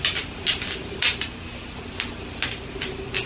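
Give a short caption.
Pump-action makeup setting spray bottle misting the face.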